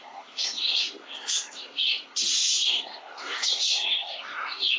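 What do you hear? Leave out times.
Small birds chirping, many short high chirps in quick irregular succession.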